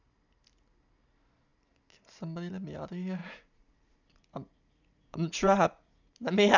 Speech > Solo speech
let me out
Sample created for in a box on the album SDNNFY without any added effects